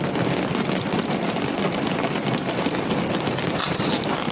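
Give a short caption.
Steady patter of rain against a window, mixed with the soft crackle of a log fire.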